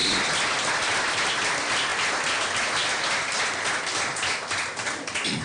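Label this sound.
applause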